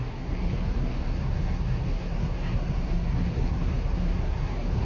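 Diesel bus engine idling: a steady, loud low rumble with a fine pulsing beat, over the general noise of a busy bus terminal.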